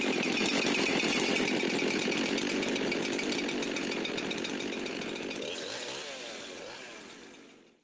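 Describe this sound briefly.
Jonsered CS-2172 X-Torq two-stroke chainsaw engine running steadily while brake cleaner is sprayed around it to check for crankcase air leaks.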